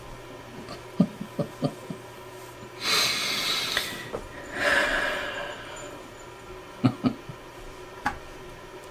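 A man breathing heavily close to the microphone: two loud breaths around the middle, the second a longer exhale that trails off, with a few small clicks before and after.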